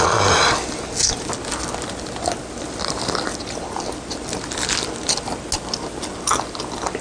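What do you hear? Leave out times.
Close-miked biting and chewing of braised pork trotter (jokbal), tearing meat off a whole front leg, with many small wet smacks and clicks.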